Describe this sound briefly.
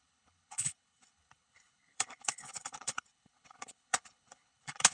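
A metal-and-plastic optical-bay drive caddy being pushed into a Dell Inspiron N5110 laptop's DVD bay and the laptop case handled: scattered scrapes, rattles and small clicks.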